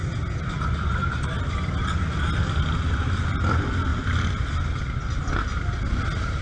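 Motorcycle engine running at low speed with a steady low rumble.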